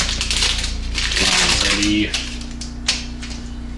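Foil Pokémon booster-pack wrapper being torn open and crinkled in the hand, with sharp clicks and rustles as the cards are handled; a strong click right at the start and another about three seconds in.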